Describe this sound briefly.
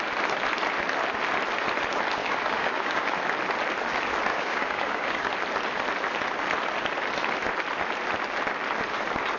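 A large audience applauding, a dense, steady clapping that starts at once and holds at an even level.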